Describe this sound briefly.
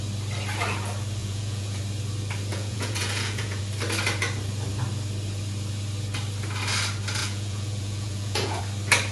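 Steady low hum of running aquarium equipment, with scattered light clicks and clinks over it, a few of them louder.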